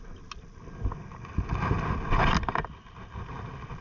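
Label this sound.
wind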